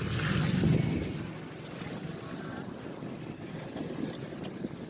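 Steady rumbling noise of a pontoon boat out on the lake, mixed with wind on the microphone, briefly louder about a second in.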